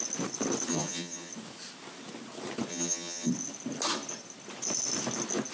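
A small dog and a ferret play-wrestling on soft bedding: short low animal sounds and scuffling, with one sharp click about three and a half seconds in.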